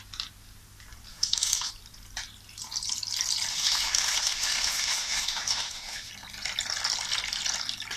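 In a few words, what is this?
pouring water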